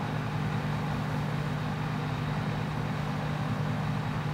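Steady low mechanical hum with a faint even hiss over it, unchanging throughout.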